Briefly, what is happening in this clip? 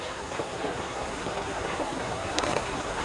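Shallow river water running steadily over gravel, with a few faint clicks over it.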